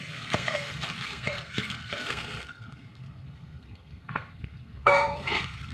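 Crispy fried shallots scraped from a small bowl onto mashed potato, a soft dry rustle with light clinks of utensil on bowl, then a louder clink of dishes about five seconds in.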